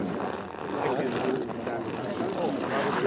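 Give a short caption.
Indistinct talking of several people's voices, no words clear, over a steady background rush.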